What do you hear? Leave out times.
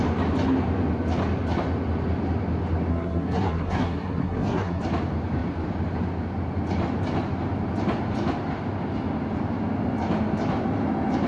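Bangladesh Railway intercity passenger coaches rolling past on the adjacent track, their wheels clicking over the rail joints above a steady rumble.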